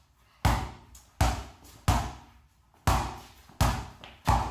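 A basketball being dribbled on a concrete floor: six bounces, about one every three-quarters of a second with one slightly longer gap, each with a short echo.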